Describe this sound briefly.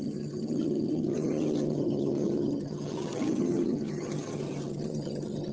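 Small electric RC rock crawler's motor and gearbox whining. The pitch rises and falls over and over as the throttle is worked.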